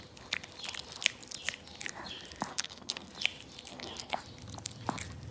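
A small dog biting and chewing a peeled banana held up to its mouth: an irregular run of quick clicks and smacks from its jaws and teeth.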